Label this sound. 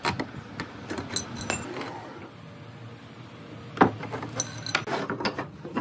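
power tool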